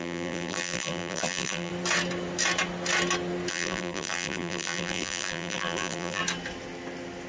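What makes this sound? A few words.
hand tools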